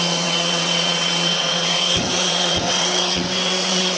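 Makita random orbital sander running steadily on a board with an 80-grit disc, a steady motor hum with a high whine over it. Three brief low bumps come a little past halfway.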